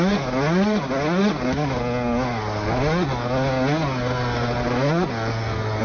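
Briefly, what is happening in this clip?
Off-road motorcycle engine revving up and down hard in quick, repeated rising and falling sweeps, as when riding with the throttle worked on and off.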